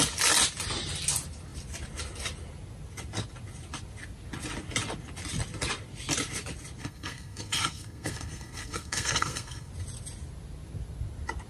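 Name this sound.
card pack wrapper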